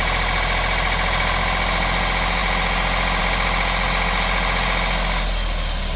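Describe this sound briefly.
Eicher 485 tractor's three-cylinder air-cooled diesel engine running steadily while its hydraulics tip a loaded trolley.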